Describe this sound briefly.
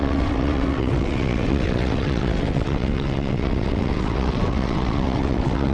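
KTM Duke 390's single-cylinder engine running hard at highway speed as the bike picks up speed, with a steady rush of wind noise.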